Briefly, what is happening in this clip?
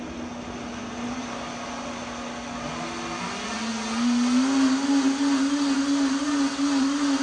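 Countertop blender puréeing hot sweet potato soup. The motor runs at a lower speed.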